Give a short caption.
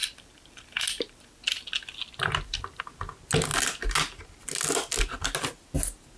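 LEGO plastic bricks and plates being handled and pressed together: a long run of irregular clicks, snaps and rattles of hard plastic.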